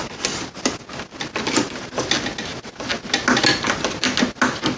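A run of small irregular clicks and scratches as fingers work a control knob onto its shaft on the front of a Zenith radio, thickest about three and a half seconds in.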